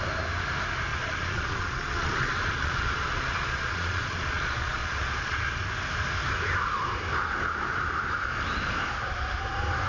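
Steady, loud wind rushing over a handheld action camera's microphone during a tandem skydive freefall.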